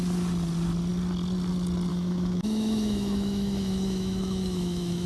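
RC dump truck's small electric motor and gearbox whining steadily as the truck drives. The whine steps up in pitch about two and a half seconds in and winds down as the truck stops near the end.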